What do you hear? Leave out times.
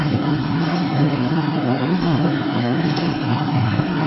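Steady low room hum with a few faint light clicks.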